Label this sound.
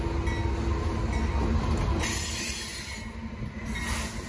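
freight train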